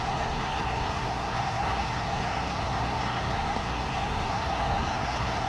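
Film projector running: a steady mechanical whir and hiss over a low hum.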